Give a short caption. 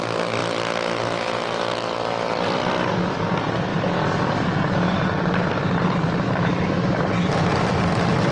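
Junior dragster's single-cylinder engine idling steadily.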